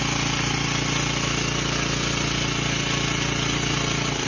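Engine running steadily aboard a fishing boat at idle, a constant low drone.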